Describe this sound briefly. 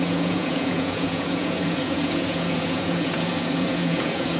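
Steady rush of water running from a tap.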